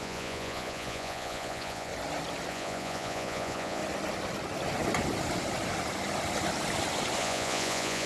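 Fast river water rushing and splashing as a 4x4 SUV wades through it, with the engine's low hum running under the water noise. The water grows a little louder toward the middle, and there is a sharp knock a little before halfway.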